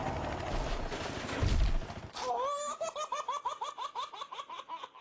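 Engine-like rumbling noise that swells into a loud low thump about two seconds in. It then breaks off into high-pitched, rapidly pulsing laughter, a baby-like giggle.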